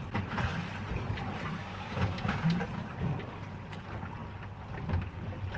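Water slapping and splashing against the hull of a small boat drifting on choppy sea, in irregular low thumps, with wind buffeting the microphone.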